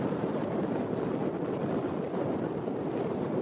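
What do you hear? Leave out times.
Steady wind buffeting the microphone, with small waves lapping on a pebble shore.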